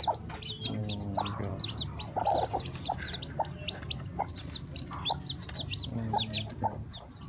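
Newly hatched chicks peeping rapidly and continually, short high falling cheeps several a second, with the broody hen giving low clucks now and then. The peeping thins out near the end.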